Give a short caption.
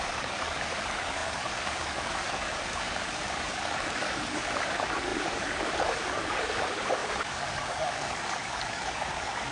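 Steady rushing of water swirling down a whirlpool vortex.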